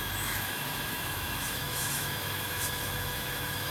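Radio-controlled scale excavator's small electric motors whirring steadily as the boom and bucket move, with a few short faint hisses near the middle.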